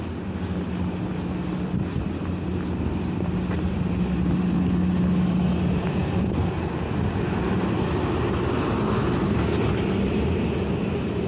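City street traffic: a steady low hum of engines, with a vehicle passing that swells and fades about nine and a half seconds in.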